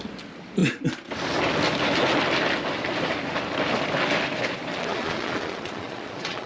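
Heavy rain pattering hard on tarps and the RV, coming on about one and a half seconds in after a couple of sharp knocks.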